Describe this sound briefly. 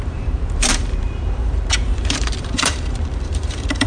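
Kittens moving about in a paper-lined cardboard box with dry kibble.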